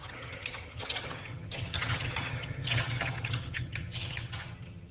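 Irregular sharp clicks and crackles throughout. About a second in, a low steady hum comes in and grows louder, pulsing slightly.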